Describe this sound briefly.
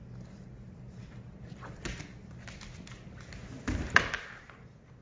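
Two dogs wrestling over a stuffed toy: scuffling, with paws and bodies knocking on a dog bed and a wooden floor.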